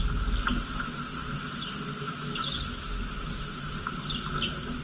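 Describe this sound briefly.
Outdoor yard ambience: a steady high insect drone with short bird chirps scattered through it, over a low rumble.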